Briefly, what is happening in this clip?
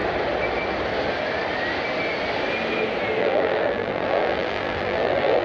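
Jet airliner engines at an airport, a loud, steady rush of noise.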